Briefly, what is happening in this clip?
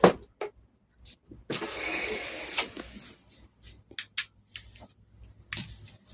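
Handling noise from working on a flat-screen TV's sheet-metal back chassis.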